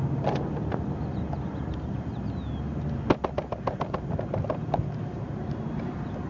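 A soccer ball tapped quickly with the feet on grass while dribbling: a run of about ten sharp taps, roughly six a second, fading in strength, over a steady outdoor background noise.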